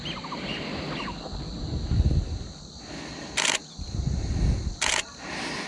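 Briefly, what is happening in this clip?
DSLR shutter firing.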